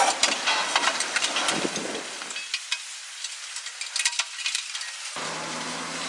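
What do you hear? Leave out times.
Concrete crunching and crackling, with many small irregular knocks of falling debris, as a Caterpillar 345C L long-reach excavator breaks apart the top of a concrete silo.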